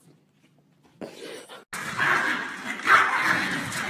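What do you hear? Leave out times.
Two small Pomeranian-type dogs play-fighting, barking and yapping at each other.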